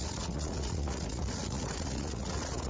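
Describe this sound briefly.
Car driving in the rain, heard from inside: a steady low rumble of engine and road with a high hiss of tyres and rain over it.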